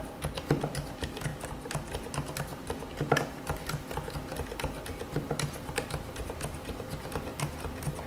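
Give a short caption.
Continuous typing on a Varmilo VA87M tenkeyless mechanical keyboard with silent red linear switches.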